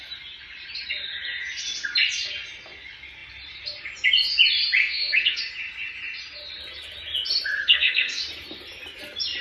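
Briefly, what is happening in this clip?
Birds chirping and twittering, many quick calls and short trills one after another without a break.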